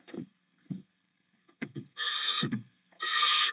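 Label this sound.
owlet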